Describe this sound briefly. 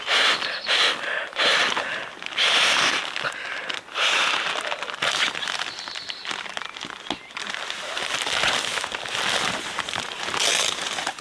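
Crinkling rustle of tent nylon and gear.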